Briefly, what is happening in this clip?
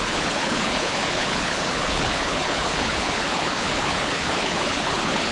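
Steady rush of waterfall water, growing gradually louder with some low rumble.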